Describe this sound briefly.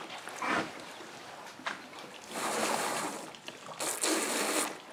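African elephants drinking at a waterhole.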